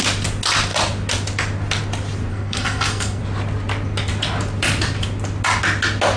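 Many quick, irregular clicks and taps in runs with short pauses, over a steady low hum.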